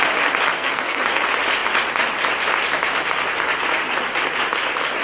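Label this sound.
applause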